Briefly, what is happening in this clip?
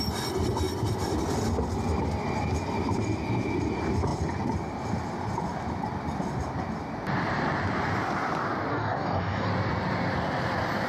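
CAF Urbos nine-section tram moving off and running past, with a steady high whine and a rumble that grows louder as it gathers speed. Many short clicks of the wheels over the rails follow.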